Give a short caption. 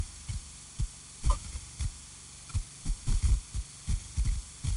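Wind buffeting an outdoor camera's microphone.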